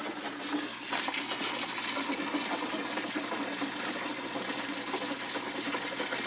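Water running steadily from a water-filter housing's outlet into a plastic bucket, with a faint steady hum underneath.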